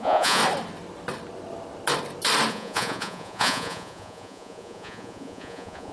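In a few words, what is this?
knocking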